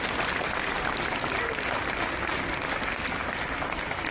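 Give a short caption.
Audience applauding, a dense patter of many hands.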